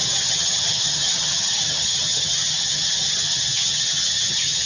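Steady, high-pitched chorus of insects, likely cicadas, holding an even level throughout, with a low steady rumble underneath.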